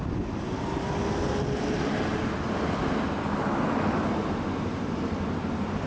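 Cars driving past in street traffic: a steady wash of engine and tyre noise, with a faint engine note rising slightly in pitch over the first couple of seconds.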